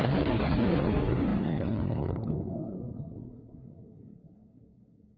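An explosion blowing apart a hanging violin-shaped stringed instrument: one sudden loud blast about a third of half a second in, then a long rumble that fades slowly away over the next five seconds.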